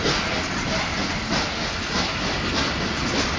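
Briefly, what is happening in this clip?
Steam locomotive pulling away.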